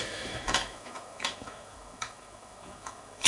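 Hard plastic K'nex rods and connectors clicking and tapping as they are handled and pushed together, a few scattered clicks, then one loud sharp snap near the end as a connector snaps onto a rod.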